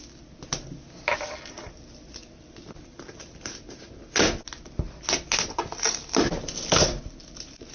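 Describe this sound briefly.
Tape and mesh wrapping being peeled off the top of a plastic container.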